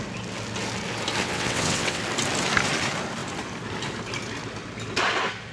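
Bicycle going by with a dense, crackling clatter of small clicks that swells in the middle, and a short louder burst near the end.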